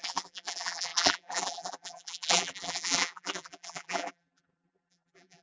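Clear plastic wrapper of a trading card pack being torn open and crinkled by gloved hands, a dense crackling rustle that stops abruptly about four seconds in. A few faint light taps follow.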